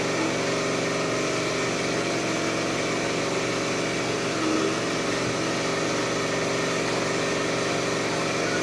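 A steady machine hum with several held tones that stays even and unchanging.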